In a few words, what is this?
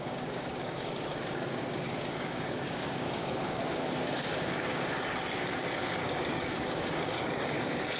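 train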